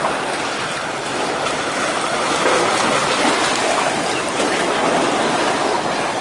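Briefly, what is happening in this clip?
Sea waves washing in and drawing back.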